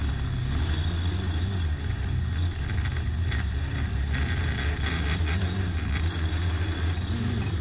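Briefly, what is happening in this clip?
Quadcopter drone's electric motors and propellers humming steadily, as picked up by its onboard camera, over a heavy low rumble; the thin whine wavers up and down in pitch as the drone manoeuvres.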